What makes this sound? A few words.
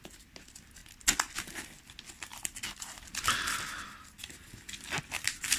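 plastic wrap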